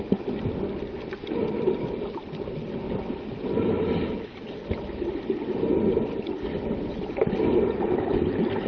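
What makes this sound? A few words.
underwater water noise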